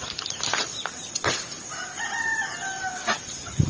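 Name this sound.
rooster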